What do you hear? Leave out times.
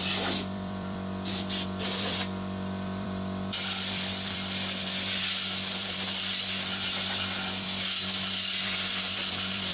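Electric air compressor running with a steady hum.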